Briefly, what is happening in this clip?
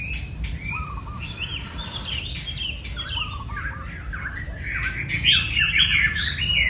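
Many birds chirping and twittering together in a dense chorus, short calls overlapping almost without a break.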